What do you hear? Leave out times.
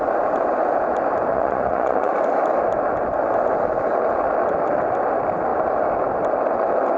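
Skateboard wheels rolling over asphalt, a steady, loud rolling noise throughout.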